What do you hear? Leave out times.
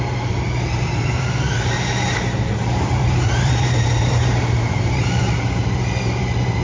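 Motor of a 1/10-scale electric RC drift car whining, rising and falling in pitch several times, over a steady low hum.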